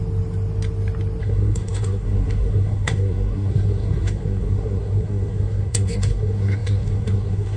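Scattered small metal clicks and taps from a Stamvick hand riveter being handled at its nozzle end, the sharpest about halfway through and again a little later, over a steady low hum.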